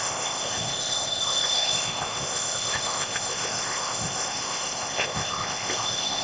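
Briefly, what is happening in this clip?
Night insect chorus: a steady high-pitched buzzing with a lower trill that comes and goes, and a few faint clicks.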